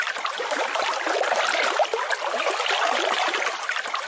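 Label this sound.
lake waves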